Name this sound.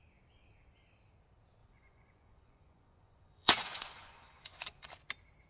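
air rifle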